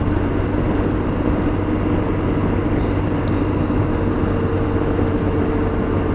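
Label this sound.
motorcycle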